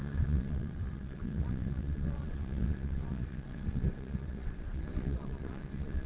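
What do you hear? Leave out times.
Wind buffeting the microphone on an open beach as a low, steady rumble.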